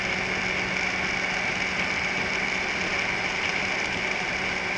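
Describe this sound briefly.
Vehicle engine running at a steady speed.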